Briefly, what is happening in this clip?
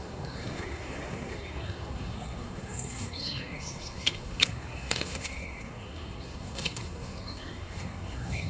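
Outdoor background noise.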